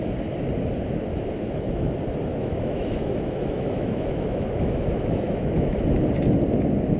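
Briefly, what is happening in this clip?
Wind buffeting a boat-mounted action camera's microphone.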